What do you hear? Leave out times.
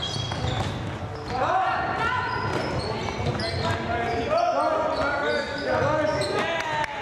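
Players' voices shouting and calling to each other across a reverberant sports hall, over running footsteps and short thuds of trainers on the wooden court floor.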